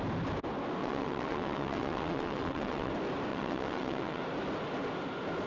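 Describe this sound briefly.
Subway train running through a tunnel: a steady rumbling, rushing noise with a faint high tone riding on it.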